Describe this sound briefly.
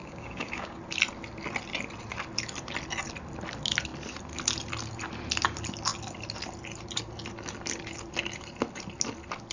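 Close-miked eating of galbi-flavoured bibim ramyeon noodles.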